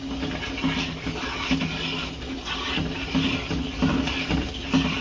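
Metal spoon stirring milk and melted chocolate in a steel bowl, with soft scraping strokes about once a second over a steady low hum.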